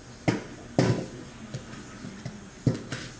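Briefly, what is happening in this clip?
Metal spoon and ice-cream scoop knocking and scraping against a stainless steel bowl while frozen ice cream is scooped up. Seven sharp knocks at uneven spacing.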